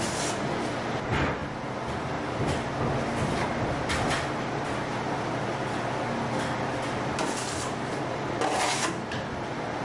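A hand trowel scraping setting-type joint compound across a plaster wall in repeated sweeping strokes, about six of them, the strongest about a second in and near the end, over a steady background hiss.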